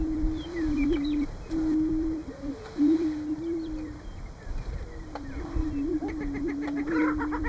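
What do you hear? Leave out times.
Male greater prairie-chickens booming on a lek: a chorus of low, hollow hooting notes that goes on with short breaks.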